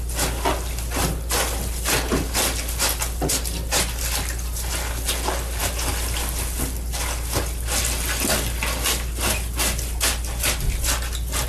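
Hands working soaked shredded newspaper in a plastic bucket, checking the paper-mache pulp for wetness: irregular wet squishes and crackles. A steady low hum runs underneath.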